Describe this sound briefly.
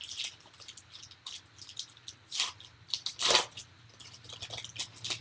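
A foil trading card pack being torn open and crinkled by hand.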